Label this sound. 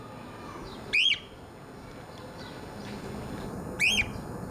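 cockatiel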